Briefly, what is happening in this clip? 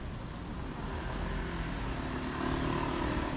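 Street traffic.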